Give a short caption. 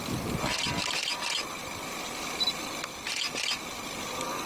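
Camera shutters firing in quick bursts.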